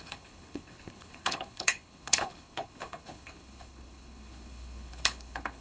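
Small hard-plastic clicks and taps, irregularly spaced, as the beige plastic cartridge-slot cowling and speaker housing of a BBC Master computer are handled and pressed into place on its case.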